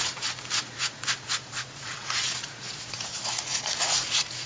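Paper banknotes being handled and counted by hand: a run of faint, crisp rustles and flicks as the bills are slid and fanned.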